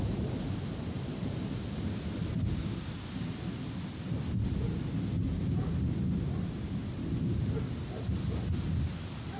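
Thunderstorm noise: an uneven low rumble with several sharper gusts through it, from wind and distant thunder around a supercell.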